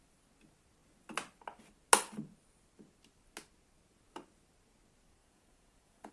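Several short, sharp plastic clicks and taps from hands handling a small plastic humidifier and pressing its top button, the loudest about two seconds in.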